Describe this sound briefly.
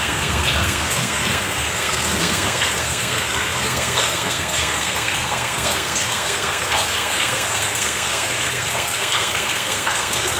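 Steady rushing, splashing water with small scattered clicks.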